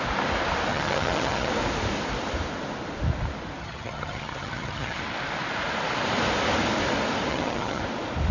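Small sea waves washing onto a pebble beach, a steady surf hiss that swells and eases. Two short low rumbles of wind on the microphone, one about a third of the way in and one at the very end.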